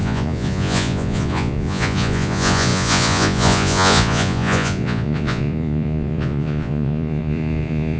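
Paper takeout bags rustling and crinkling as they are handled and lifted, densest about three to four seconds in and dying away after about five seconds. A steady refrigerator hum runs underneath.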